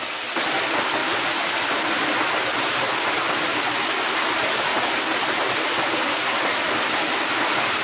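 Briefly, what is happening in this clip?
Water rushing steadily over a small rocky cascade in a forest stream.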